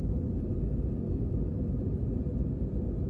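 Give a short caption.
Airbus A320 cabin noise in the climb: the steady low rumble of the engines and the airflow past the fuselage, with a faint steady hum over it.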